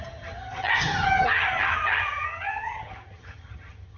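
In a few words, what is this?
dog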